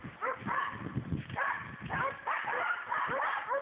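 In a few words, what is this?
dog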